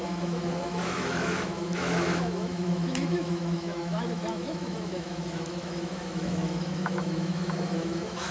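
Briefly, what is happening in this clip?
A small motor running steadily with a constant low hum throughout, with several short bursts of hiss and faint voices in the background.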